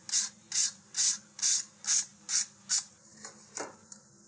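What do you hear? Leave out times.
Sanding tee rubbed back and forth along the edge of a paper-laminated balsa fin.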